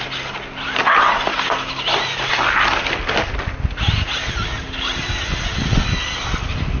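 Radio-controlled car's brushless electric motor whirring in short uneven bursts as the car is driven over grass, with a couple of sharp clicks. Wind rumbles on the microphone in the second half.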